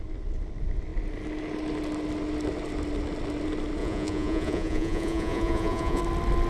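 Direct-drive electric skateboard under way: a steady motor whine that rises slowly in pitch as the board gathers speed, over a loud low rumble. It starts suddenly just after the beginning.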